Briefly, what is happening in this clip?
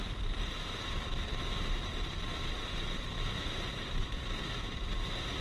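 Motorcycle engine running at a steady cruising speed, with wind rushing over the helmet camera.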